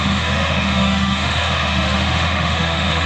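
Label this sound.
tractor engine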